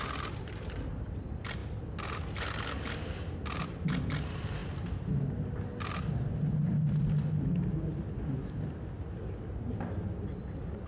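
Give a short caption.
Camera shutters clicking in quick runs.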